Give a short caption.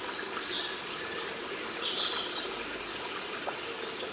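Small songbirds calling: scattered short high chirps throughout.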